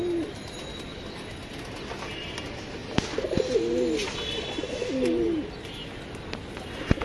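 Domestic pigeons cooing: a short coo at first, then two longer wavering coos about three and a half and four and a half seconds in. Two sharp clicks cut in, one just before the longer coos and a louder one near the end.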